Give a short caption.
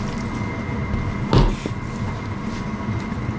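Blade chopping down onto a kitchen cutting board while a softshell turtle is butchered.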